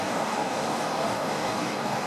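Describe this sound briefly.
Steady running noise of a Yurikamome rubber-tyred automated guideway train, heard from inside the cabin as it rolls along the elevated concrete track.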